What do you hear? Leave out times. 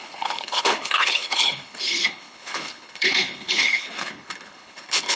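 Hand-handling noises of workshop parts: irregular knocks, clinks and rubbing as a small aluminium pulley comes out of a metal vise and a nut is turned down by hand onto a wooden pulley on a steel spindle.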